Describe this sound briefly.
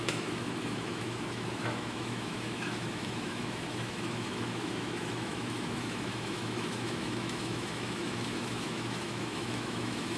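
Sliced mushrooms sizzling steadily in melted butter in a nonstick frying pan.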